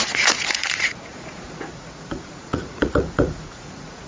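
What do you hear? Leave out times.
Paper banknotes being handled, folded and crumpled, making loud crunching, crinkling noises in three long bursts with short pauses between.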